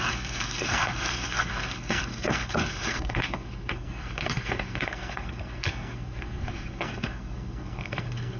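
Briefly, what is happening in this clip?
Kitchen food-prep sounds.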